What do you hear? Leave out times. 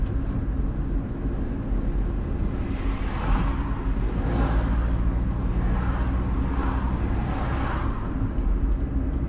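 Car driving in city traffic: a steady low engine and road rumble, the engine note rising and falling as the car speeds up and slows.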